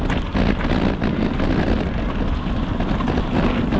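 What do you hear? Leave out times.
Wind buffeting the microphone of a moving bicycle, steady throughout, with rumble and small knocks from the bike rolling along the trail.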